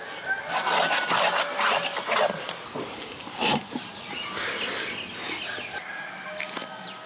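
A wooden stick mashing and stirring a thick, wet blue-green pigment paste in a metal basin: a run of irregular scrapes and squelches, one sharper, louder stroke near the middle, then softer rubbing.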